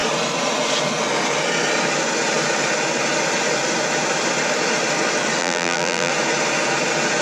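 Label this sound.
gas torch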